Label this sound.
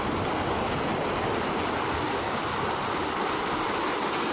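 ocean waves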